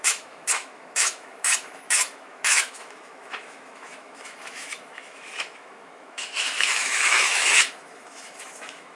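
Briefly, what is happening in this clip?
Freshly sharpened knife slicing through a glossy magazine page in a paper-cutting sharpness test.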